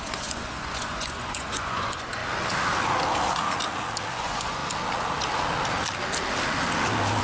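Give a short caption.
Passing road traffic, a steady rumble that swells and fades in waves. Over it come scattered sharp clicks of a metal spoon against a bowl and chewing.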